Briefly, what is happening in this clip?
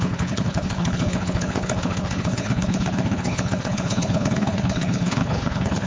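Small single-cylinder go-kart engine with a freshly installed 308 drag-racing cam, running steadily and loud through an open, unmuffled exhaust pipe shortly after a cold start.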